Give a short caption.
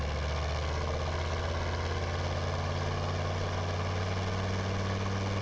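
1996 Chevy K1500's 6.5-liter turbo-diesel V8 through a 4-inch straight-piped exhaust while driving.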